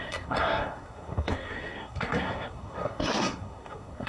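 Footsteps of a hiker climbing a forest trail: irregular sharp clicks and scuffs of boots on roots and stones, with two longer swishes, the second near the three-second mark the loudest.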